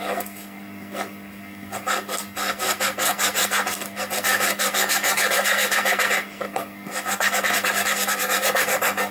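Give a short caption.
Felt-tip marker scratching on paper in quick back-and-forth strokes while colouring in a letter, in long runs with a few short pauses.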